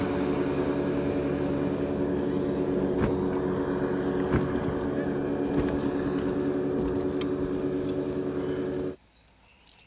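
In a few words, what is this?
engine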